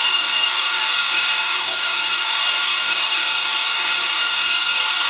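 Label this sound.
lathe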